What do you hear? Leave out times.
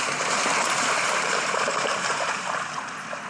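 A dog running and splashing through shallow floodwater.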